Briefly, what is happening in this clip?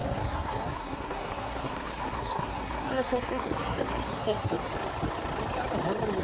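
Safari vehicle's engine running steadily as it drives along a forest track, with a steady high-pitched hiss above it and faint voices now and then.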